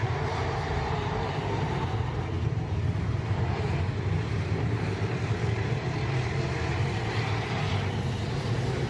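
A field of IMCA Modified dirt-track race cars' V8 engines running at racing speed around the oval, a loud, steady blended engine noise.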